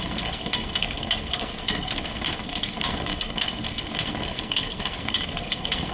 Uffculme, Devon, UK - Spinning machinery at Coldharbour Mill
This is the sound of some of the spinning machinery working at Coldharbour Mill, where hand-knitting yarns are still produced today.